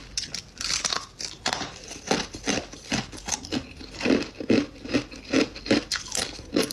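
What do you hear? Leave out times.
Freezer frost being bitten and chewed.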